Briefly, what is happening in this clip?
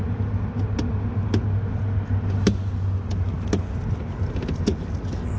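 Steady low machinery rumble, with scattered small clicks and rustles as gloved hands handle wires and terminals in a rooftop HVAC unit's electrical control panel.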